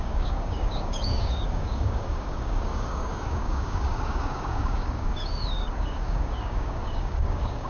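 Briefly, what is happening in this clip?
Steady low outdoor rumble of wind and surf, with a few high, thin bird chirps.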